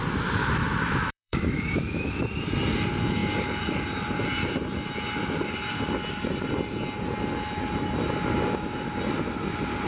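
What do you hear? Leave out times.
Jet engines on the airfield.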